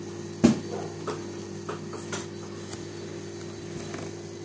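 Scattered light ticks and taps of fingers and a plastic seedling tray as succulent cuttings are pressed into potting soil, with one sharper click just over half a second in, over a steady low hum.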